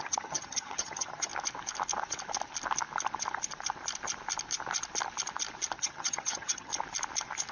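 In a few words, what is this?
electrolysis bath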